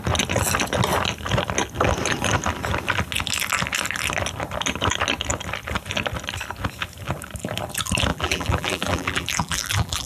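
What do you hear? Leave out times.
Close-miked chewing of raw seafood sashimi: dense, irregular crunching and wet clicking mouth sounds throughout.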